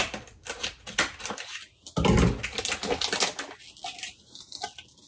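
Plastic wrapper of a pack of wafer cookies crinkling and tearing as it is pulled open, with one louder crackle about two seconds in.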